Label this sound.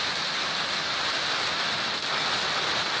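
rain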